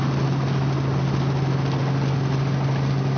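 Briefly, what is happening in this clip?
Helicopter running on the ground, heard from inside the cabin.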